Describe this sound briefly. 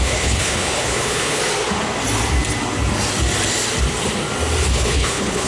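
Electric RC drift cars sliding around a smooth track on hard plastic drift tyres, giving a steady hiss of tyres and small motors with a faint high whine. Irregular low thumps come and go throughout.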